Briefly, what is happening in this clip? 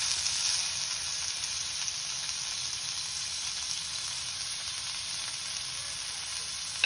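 A fridge-cold block of lamb curry sizzling in a hot frying pan.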